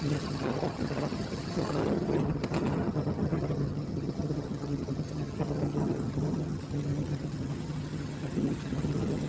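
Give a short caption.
A flash flood torrent rushing, heard as a loud, gusty low rumble with irregular surges, with wind buffeting the phone's microphone.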